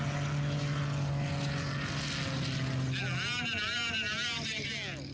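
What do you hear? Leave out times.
Drag-race pass: a 1987 Buick Grand National's turbocharged 3.8 L V6 running hard down the strip alongside another car.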